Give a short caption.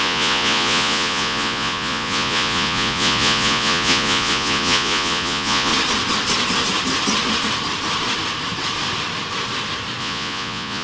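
Steam locomotive hauling a train past.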